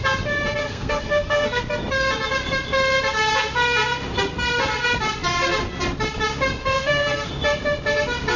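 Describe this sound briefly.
Basuri 'telolet' multi-tone bus horn playing a continuous tune of short stepped notes, over the low rumble of the bus's diesel engine.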